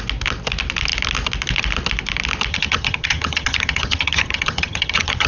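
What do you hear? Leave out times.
Melgeek Modern 97 mechanical keyboard being typed on fast and continuously.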